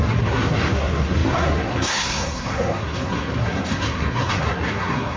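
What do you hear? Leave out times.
Slow-moving freight train's covered hopper cars rolling past on the rails, wheels rumbling and clacking.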